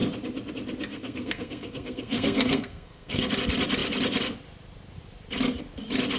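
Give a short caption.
Stepper motors of a cable-driven delta 3D printer driving its cable winches, moving the print head in quick bursts with short pauses between moves. The motors give a pitched buzz.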